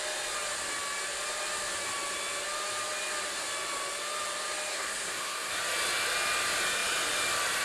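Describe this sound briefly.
Steady whine of a small motor, its pitch wavering slightly, over a faint hiss.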